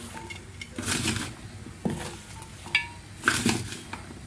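Raw turnip chunks being spread by hand in a clay cooking pot: about five brief, faint rustles and clicks as the pieces shift against each other and the pot.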